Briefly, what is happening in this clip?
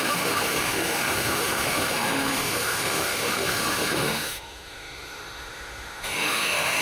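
Cordless angle grinder cutting into the steel wall of a grain dryer tube, a continuous whine whose pitch sags and recovers as the disc bites into the metal.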